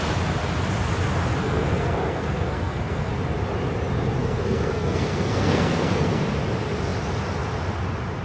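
Jet airliner's twin turbofan engines roaring as it climbs out overhead: a steady, broad rush with a deep rumble, swelling slightly partway through.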